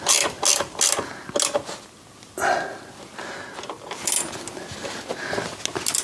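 Mechanical clicking from hand work on the Toro eFlex reel mower's cutting unit: a run of sharp clicks about three a second, a pause, then a quick flurry of clicks near the end.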